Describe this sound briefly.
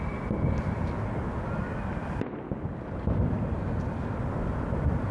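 Distant aerial fireworks going off, about eight sharp bangs spaced irregularly over a steady low rumble, with the rising and falling wail of a siren in the background.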